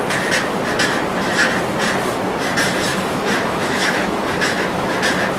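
Felt-tip marker writing on flip-chart paper: a faint run of short scratching strokes, a few per second, as letters are drawn.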